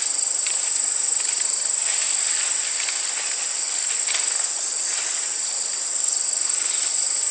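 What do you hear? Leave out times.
Steady high-pitched insect chorus, with faint scattered rustles and light taps from palm-leaf thatch being handled on a bamboo roof frame.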